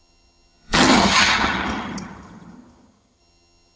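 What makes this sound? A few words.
rifle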